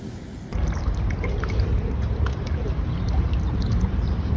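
Water pouring out of a plastic rainwater tank's bottom outlet pipe and splashing onto wet paving, a steady rush with a low rumble and small drips, starting abruptly about a second in.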